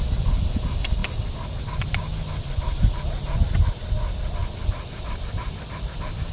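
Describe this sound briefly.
Pit bull-type dog panting hard with its mouth open, in a steady rhythm, as it rests and cools down after excitement.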